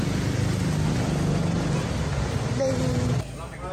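Street traffic noise with a motor vehicle engine running close by: a steady low hum that cuts off abruptly about three and a half seconds in.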